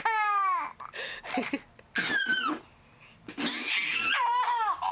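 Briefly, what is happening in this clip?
Baby laughing hard in repeated high-pitched squealing bursts, alternating with raspberries (zerberts) blown with the lips against his bare back.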